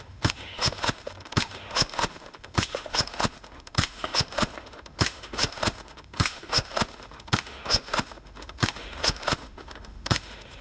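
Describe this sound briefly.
Nerf Delta Trooper spring-powered dart blaster being primed and fired again and again.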